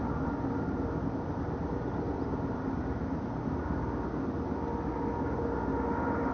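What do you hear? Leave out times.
Two DF4B diesel-electric locomotives (16-cylinder V engines) hauling a long passenger train, approaching out of sight: a steady engine drone over a low rumble, with several held tones.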